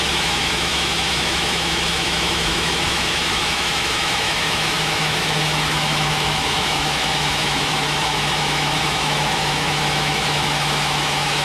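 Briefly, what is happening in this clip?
Large sawmill band saw running and cutting lengthwise through a thick mahogany log: a loud, steady machine noise with a constant hum from the blade and motor.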